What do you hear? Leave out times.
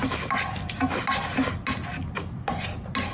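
A wooden spoon scraping and tapping across a nonstick frying pan, gathering up the last rice and sauce.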